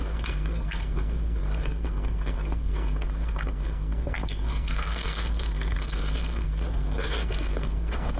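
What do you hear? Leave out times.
Close-miked biting, crunching and chewing of pan-fried dumplings with a crisp lacy skirt, a steady run of small crackles and crunches from the fried crust. A steady low hum sits underneath.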